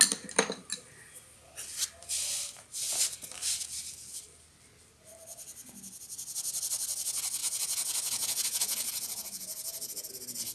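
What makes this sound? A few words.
pencil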